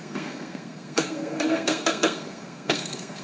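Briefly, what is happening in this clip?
Wrench tightening the rear axle nut of a BMX bike: a string of irregular metallic clicks, some coming in quick runs.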